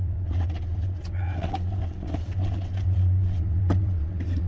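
Stainless-steel lunchbox containers being handled, with a few light clicks and clinks of the metal tins and lids and a sharper click about three and a half seconds in, over the steady low hum of the idling truck heard inside the cab.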